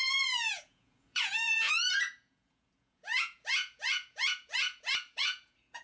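Duck Commander wood duck call blown by mouth, imitating a wood duck: two long squeals that fall in pitch, then seven short rising chirps about three a second, then a fast buzzy trill near the end.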